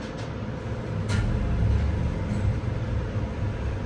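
Elevator car travelling downward: a steady low rumble from the moving cab with a faint steady motor whine, and a single click a little over a second in.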